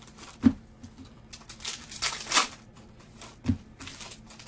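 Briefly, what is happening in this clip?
Foil trading-card pack wrappers (Panini Certified basketball packs) being torn open and crinkled by hand in several bursts, with a few soft thumps between them.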